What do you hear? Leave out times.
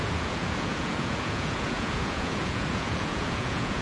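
A steady, even rushing noise.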